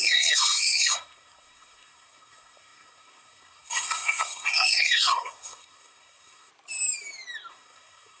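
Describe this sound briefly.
Tapir calls: a series of shrill, high-pitched whistles, each sliding downward in pitch, coming singly or in quick clusters with pauses between.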